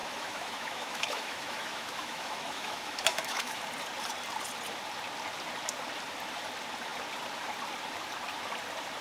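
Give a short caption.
Shallow stream running over stones, a steady rush of water, with a few short clicks and splashes.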